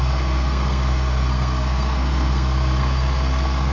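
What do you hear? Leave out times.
Mercedes 190SL inline four-cylinder engine on twin Solex carburetors, idling steadily with a slow, even pulsing while it warms up from a cold start.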